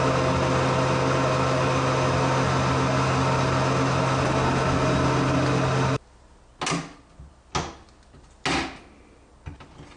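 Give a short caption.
Light clicks and knocks from handling a diode laser engraver's fabric enclosure and bed.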